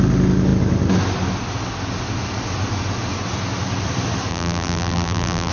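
1957 Chevrolet Suburban panel truck's freshly built 350 small-block V8 running steadily as the truck rolls slowly forward.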